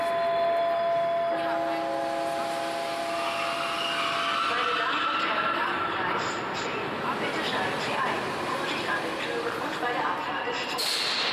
project: social ambiences/ listen to the people - in & outdoor nearfield recordings
hier - bahnhof ambiencen